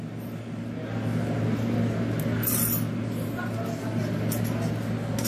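A metal pizza server scraping and clinking against a perforated metal pizza tray, a few light metallic scrapes and taps, the loudest about two and a half to three seconds in and again near the end. Under it run a steady low hum and a murmur of voices.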